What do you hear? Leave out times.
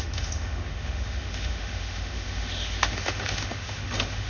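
Steady low rumble of wind buffeting the microphone.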